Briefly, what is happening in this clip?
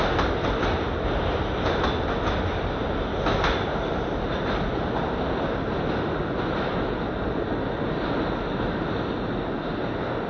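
R179 New York City subway train pulling out of an underground station: a steady high electric whine that rises in pitch as it accelerates.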